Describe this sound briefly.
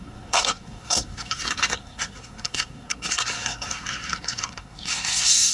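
Stiff red paper rustling and crinkling as it is bent and rolled into cones, with a few sharp clicks of a small stapler fastening the seams.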